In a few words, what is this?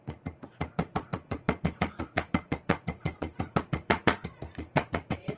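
knife chopping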